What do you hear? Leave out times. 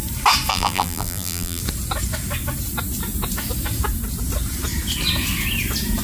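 Chicken clucking now and then.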